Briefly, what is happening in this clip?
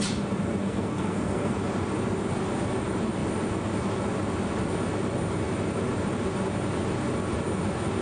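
Monte Generoso electric rack-railway railcar running uphill, heard from inside the car as steady running noise of motors, rack gear and wheels.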